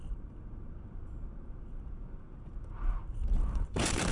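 Low road and engine rumble inside a car's cabin, then, about four seconds in, a sudden loud collision with crashing, scraping and clattering that carries on.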